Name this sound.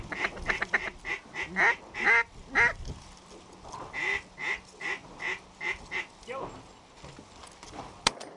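duck call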